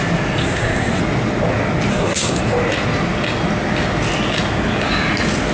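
Eating sounds: chewing a mouthful of rice and curry and fingers working rice on a steel plate, with a few short sharp clicks, the loudest a little over two seconds in.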